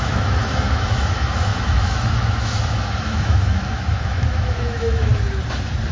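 Tram running on its rails with a steady low rumble. Two short falling whines come near the end.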